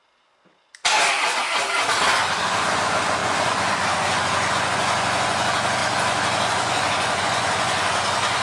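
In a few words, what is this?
motorcycle engine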